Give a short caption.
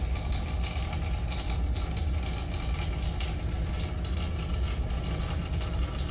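Filtered water running steadily from a thin outlet tube into a cup of water, over a steady low hum.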